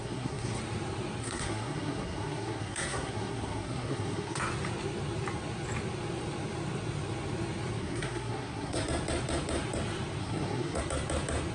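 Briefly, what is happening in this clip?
Metal spoon stirring chunks of mutton and masala in a stainless steel pot.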